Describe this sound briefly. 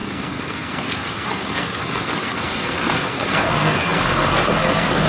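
Vehicles passing on a road, each swelling and fading.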